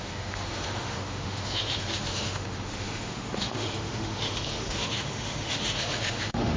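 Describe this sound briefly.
Electric RC rock crawler working over rocks.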